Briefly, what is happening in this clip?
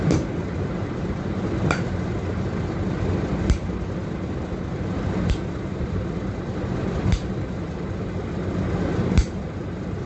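A thin rod striking the bare sole of a foot in bastinado (falaka).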